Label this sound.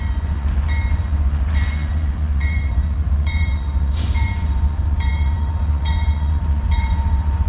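train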